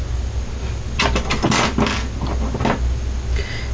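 Handling noise: a brief run of rustles and clicks, with one sharp click about one and a half seconds in and a smaller one about a second later, over a steady low hum.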